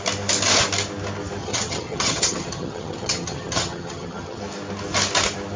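Clear plastic sheet crinkling and crackling in irregular bursts as a macaque grabs and pushes at it, loudest about half a second in. A steady low hum runs underneath.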